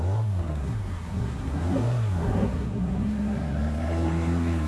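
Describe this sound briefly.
Several older petrol car engines revved and pulling away, one short clip after another: the engine note rises and falls with each blip of the throttle.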